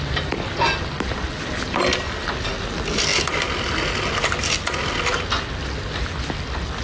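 Scattered clicks and clinks over a steady low hiss, as of restaurant kitchen clatter, with an old black desk telephone being handled and its receiver lifted; the clicking is busiest about two and a half to three and a half seconds in.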